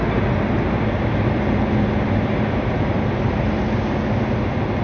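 Container freight train rolling past across the water, a steady rumble of wagons on the rails with a low hum, mixed with cars passing on the road.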